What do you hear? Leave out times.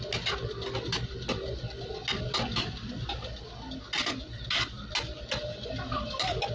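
Thick tomato sauce simmering in an aluminium wok.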